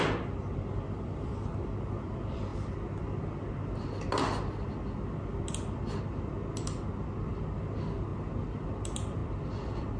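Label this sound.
card reader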